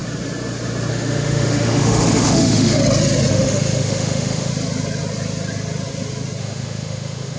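A motor vehicle passing by. It grows louder to a peak about two and a half seconds in, then fades with a falling pitch, over a steady low engine hum.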